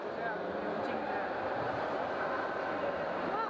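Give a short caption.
Several people talking at once: overlapping conversation and crowd chatter in a large, busy hall.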